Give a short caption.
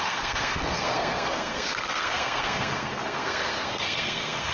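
Hockey skates scraping and carving on the ice, with scattered sharp clacks of sticks and puck.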